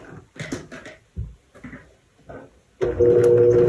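A few soft rustles and taps of fabric being positioned under the presser foot, then about three seconds in a domestic sewing machine starts and runs steadily with an even motor whine, stitching a seam.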